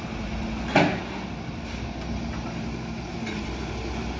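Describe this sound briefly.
Doosan excavator's diesel engine running steadily under hydraulic load while its demolition shear works steel structure. Scattered metallic clanks and scrapes of steel members come through.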